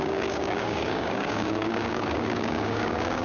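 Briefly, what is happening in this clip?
Several autograss special racing cars' engines revving hard as they race, their pitch rising and falling with the throttle.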